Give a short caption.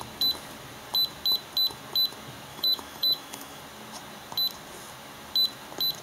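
iCarsoft i930 handheld diagnostic scanner beeping at each key press as its menus are scrolled.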